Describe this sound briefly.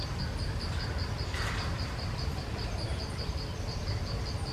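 Insects trilling steadily in a fast, even pulse.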